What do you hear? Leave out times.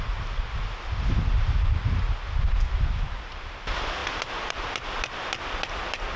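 Wind gusting on the microphone.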